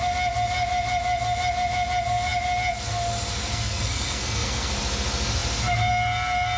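Tormach 1100M CNC mill cutting aluminum: a steady high whine from the spindle and cutter over a low pulsing hum. About two and a half seconds in, the whine drops out and a hiss takes over for about three seconds, then the whine comes back.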